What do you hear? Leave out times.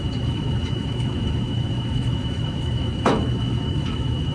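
Several small clicks and clinks of wire and hand tools being handled.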